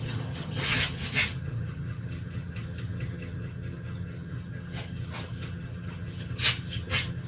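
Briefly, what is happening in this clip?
Hands massaging a man's neck and shoulders, with a few short sharp hand taps over a steady low hum.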